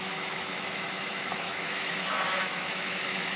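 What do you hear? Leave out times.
Bosch POF 1400 ACE router running steadily under a benchtop router table.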